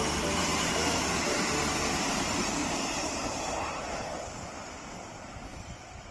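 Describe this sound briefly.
Kintetsu electric train passing close by on the Yamada Line.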